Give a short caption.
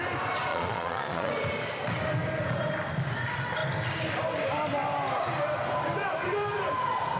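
Basketball being dribbled on a hardwood gym floor during play, with voices calling out, all echoing in a large gymnasium.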